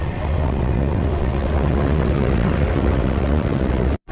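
Freight train cars rolling past at close range: a loud, steady rumble of steel wheels on rail. It cuts off abruptly near the end.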